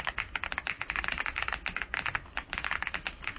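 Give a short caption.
Typing on an MW75 stacked acrylic mechanical keyboard with Aflion Inks V2 tactile switches, Akko ASA-profile keycaps, tuned Durock V2 stabilizers and foam and tape mods: fast, dense keystrokes in runs broken by short pauses.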